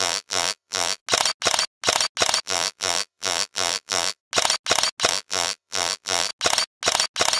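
Camera shutter clicks repeating in rapid succession, about three a second, each a short sharp burst with silence between.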